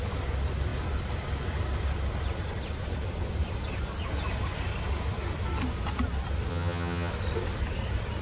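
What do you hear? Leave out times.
Steady high chirring of crickets and other insects.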